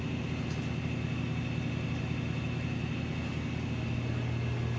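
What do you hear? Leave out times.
Steady low mechanical hum of the ventilation running inside a submarine's steel compartments, with a faint thin higher whine and a few light knocks.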